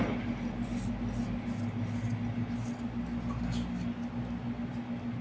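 Light clicks and scraping of a Fenix headlamp's body and plastic mounting bracket being handled and fitted together, with a burst of handling noise at the start and a few sharp clicks over the next two seconds. A steady low hum runs underneath.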